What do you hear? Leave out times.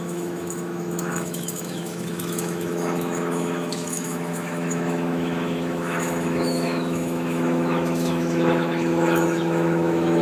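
Steady drone of an engine, growing slowly louder, with a few bird chirps over it.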